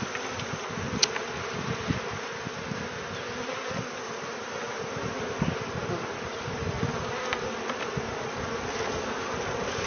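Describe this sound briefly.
Honey bees buzzing over an open hive box with its frames exposed, a steady hum, with a few faint clicks.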